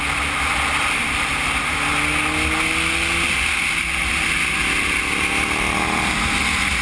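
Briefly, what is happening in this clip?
Sport motorcycle running at highway speed, its engine under a heavy rush of wind on the action camera's microphone.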